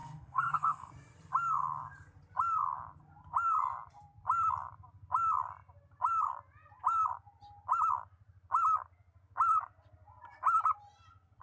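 Zebra dove (perkutut) giving a series of about a dozen short cooing notes, roughly one a second, coming slightly faster toward the end.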